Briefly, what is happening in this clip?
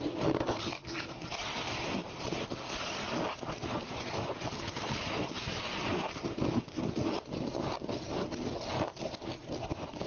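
Close-miked crunching of fluffy freezer frost being bitten and chewed, a dense, continuous crackle of many small crunches, mixed with the crumpling of frost squeezed in gloved hands.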